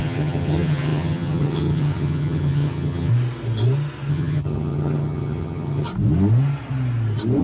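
Lexus GS300's 2JZ-GE inline-six, fitted with an open cone-filter cold air intake and a muffler delete, revved in a string of quick blips. It drops back to a steady idle for a moment in the middle, then takes three more revs near the end.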